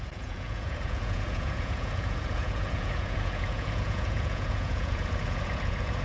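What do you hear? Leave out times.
Vintage tractor engine running steadily under load as it pulls a plough through stubble.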